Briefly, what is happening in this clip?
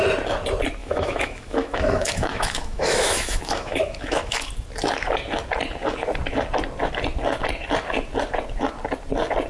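Close-up eating sounds: repeated biting, crunching and chewing of a crisp, filled flatbread, with many irregular crackles throughout.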